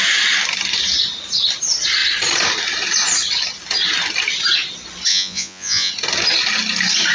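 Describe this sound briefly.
Caged Gouldian finches giving faint, frequent short chirps, mixed with small flutters and rustles.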